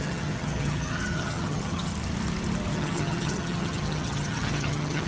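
Water from a small rock waterfall trickling and splashing steadily into a garden fish pond.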